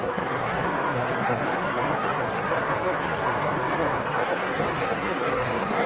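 Light rail train running past close by along the platform: a steady, loud rush of wheels on rail with a faint steady hum running through it.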